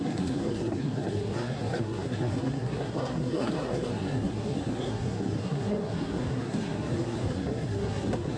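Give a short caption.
Coach of an Indian Railways express train running over the rails as it comes into a station, its wheels clattering steadily over rail joints and points.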